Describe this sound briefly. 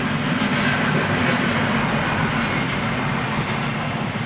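Intermodal freight train cars, double-stack container well cars and trailer cars, rolling past: a steady rumble and clatter of steel wheels on the rails.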